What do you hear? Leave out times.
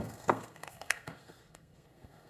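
Handling noises of headphones and a game controller.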